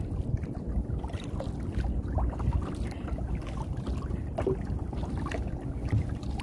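Small boat being rowed with aluminium oars, with wind rumbling on the microphone and two sharp knocks about four and a half and six seconds in.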